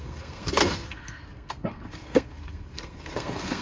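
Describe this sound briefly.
Plastic trash bags rustling and things knocking as a dumpster's contents are shifted by hand, in several short separate rustles and knocks.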